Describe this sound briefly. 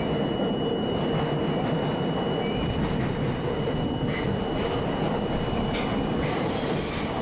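NYC Subway R32 train running through a tunnel, heard from inside the car: a steady loud rumble of wheels on rail with thin high whines.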